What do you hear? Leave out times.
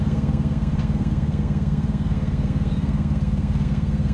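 Engine of a boom-mounted grapple-saw machine running steadily.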